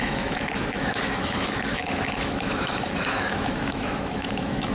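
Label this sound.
toy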